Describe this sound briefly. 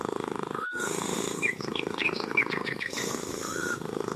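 Continuous cat purring.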